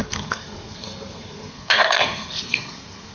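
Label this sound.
screwdriver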